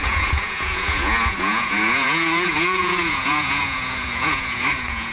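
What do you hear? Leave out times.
Vintage 125cc two-stroke motocross bike engine revving hard and dropping off again and again through the gears and corners, heard close up from a helmet-mounted camera with rushing wind noise.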